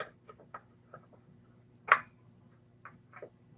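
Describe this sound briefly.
Small screwdriver and screws clicking and tapping against an electric guitar's control-cavity cover as the cover screws are driven back in.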